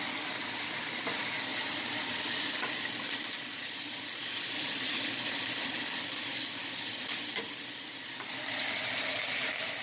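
Sliced bitter melon frying in oil in a pan, a steady sizzle as it is stirred with a wooden spoon, with a few knocks of the spoon against the pan.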